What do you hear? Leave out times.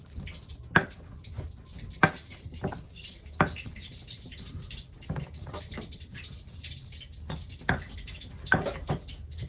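A stone pestle knocking and grinding in a stone mortar (Indonesian cobek and ulekan), crushing shallots and garlic into a spice paste.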